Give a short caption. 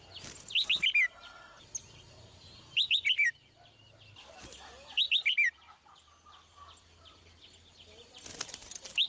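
Red-whiskered bulbul calling over and over.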